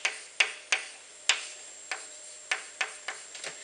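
Chalk writing on a blackboard: a series of short, sharp clicks and taps at irregular intervals as each stroke of a formula is made. They come thickest at first and thin out towards the end.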